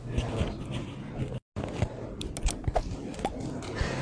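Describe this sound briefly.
Scattered knocks and clatter over the low noise of a hall full of seated people.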